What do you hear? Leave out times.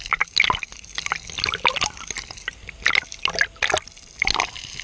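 Underwater sound picked up by a camera while freediving: water swishing, with many scattered sharp clicks and pops.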